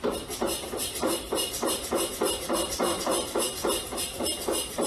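Craftsman two-stage snowblower engine cranked by its starter on a cold start with the choke on, in an even rhythm of about three compression strokes a second, without catching.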